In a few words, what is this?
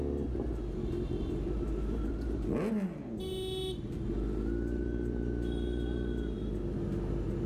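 motorcycle engine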